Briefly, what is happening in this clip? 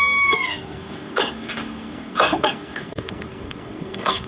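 Sharp clicks and taps of a tape measure and a steel rule being handled and set down on a wooden block.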